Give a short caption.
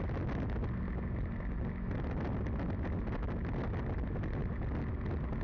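Honda VFR800F's V4 engine running steadily at road speed, heard from a camera mounted on the bike through heavy wind rush on the microphone.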